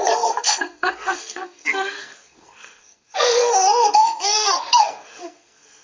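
Baby laughing, with others laughing along: a quick run of short laughs, then after a brief pause a longer, high-pitched laugh that rises and falls in pitch.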